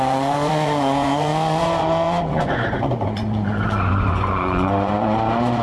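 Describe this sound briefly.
Race car engine heard from inside the cabin, revving up and dropping again and again as it is driven hard through a course, with tyres squealing in several corners.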